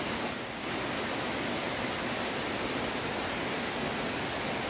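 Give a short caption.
Water pouring over a small river weir into the pool below: a steady, even rush of falling water.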